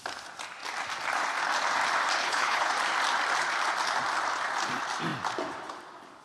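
Audience applauding in a large hall, building up about half a second in and dying away near the end.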